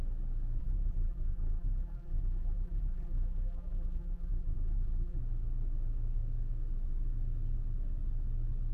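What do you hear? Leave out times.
Toyota FJ Cruiser's V6 idling while stopped in traffic, a steady low rumble.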